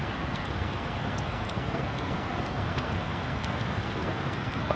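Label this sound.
hiss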